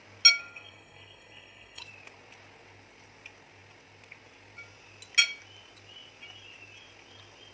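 Metal spoon and fork clinking against a ceramic plate while eating rice: two sharp clinks with a short ring, about half a second in and again past the middle, with quiet scraping between.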